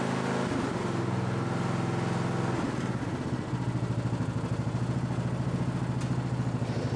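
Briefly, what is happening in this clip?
Craftsman riding lawn tractor's engine running steadily while the tractor is driven along.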